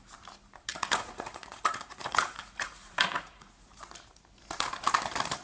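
A deck of tarot cards being shuffled by hand in four short bouts of rustling and clattering card strokes.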